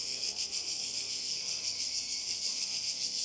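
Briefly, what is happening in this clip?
A dense chorus of cicadas shrilling in a steady, unbroken, high-pitched buzz.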